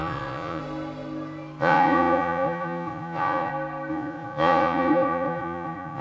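Bells tolling: four strikes, the first about one and a half seconds in and the rest about a second and a half apart, each ringing on and slowly fading into the next, over a steady low hum.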